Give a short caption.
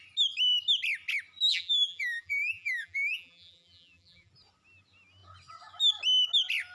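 Oriental magpie-robin (kacer) singing.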